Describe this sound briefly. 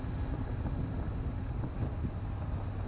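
BMW GS boxer-twin motorcycle engine running at a steady cruise, its pitch drifting only slightly, over a constant low rush of wind and road noise.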